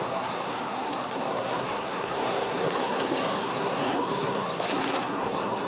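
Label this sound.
e-cigarette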